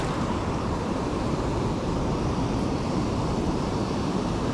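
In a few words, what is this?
ocean surf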